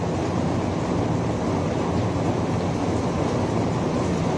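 Heavy rain falling steadily: a dense, even rush with no breaks, weighted toward a low rumble.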